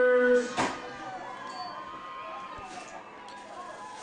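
A voice holding one drawn-out sound for about half a second, a single sharp click just under a second in, then faint murmuring voices in the background.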